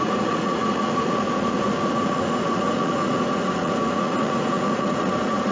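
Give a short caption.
CNC milling machine running its final undercut pass, the undercutting tool cutting a 1-inch aluminum plate die. It makes a steady machine whine with two held tones over continuous cutting noise.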